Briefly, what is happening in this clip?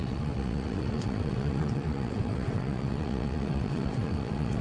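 Steady cabin roar of an Airbus A350-900 climbing out after takeoff: its Rolls-Royce Trent XWB engines at climb power and the rush of air along the fuselage, with a few steady hum tones and a thin high whine over a deep rumble.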